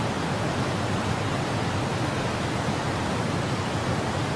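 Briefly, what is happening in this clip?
Steady rushing of a waterfall.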